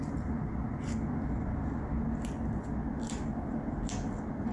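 A few faint, sharp clicks over quiet room tone, the two loudest about three and four seconds in.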